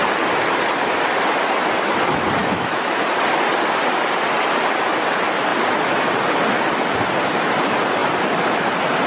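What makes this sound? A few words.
river rapids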